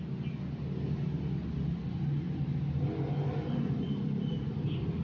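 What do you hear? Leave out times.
A low, steady rumble that grows gradually louder, with a few faint, short high chirps over it.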